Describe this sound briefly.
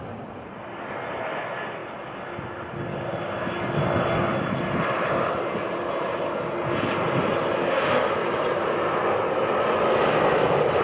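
Jet airliner engine noise: the fading sound of a Boeing 737-700 climbing away after takeoff.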